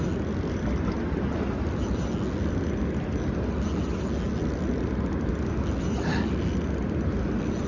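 Steady, deep rushing noise of churning tailwater pouring out below a river dam's gates.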